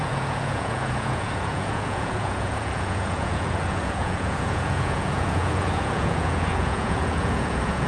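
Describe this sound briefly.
Road traffic noise: a steady wash of passing vehicles.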